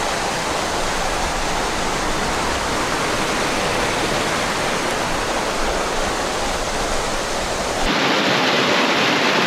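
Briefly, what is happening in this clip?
Mountain river rushing loudly: a dense, steady roar of fast water, with an uneven low rumble in the first two-thirds.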